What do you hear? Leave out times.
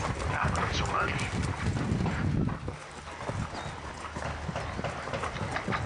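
Hoofbeats of a Percheron–Appaloosa cross horse moving under a rider on sand footing, coming in clusters of soft knocks.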